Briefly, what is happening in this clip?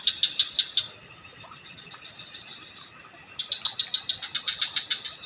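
Insects: a steady high-pitched drone.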